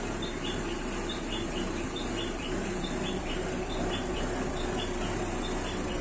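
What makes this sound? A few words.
insect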